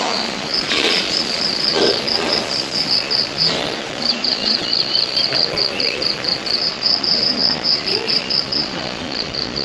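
Insects chirping in a steady rhythm, about four to five high pulses a second, over soft outdoor background noise.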